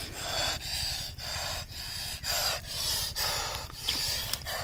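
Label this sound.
breathing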